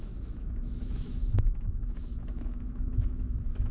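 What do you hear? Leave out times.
Land Rover driving over a rough, muddy off-road track, heard from inside the cabin: a continuous low rumble of engine and tyres.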